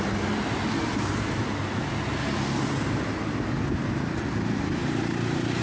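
Road traffic noise of cars passing along a wet street: engines and tyres in a steady rush. It cuts off abruptly near the end.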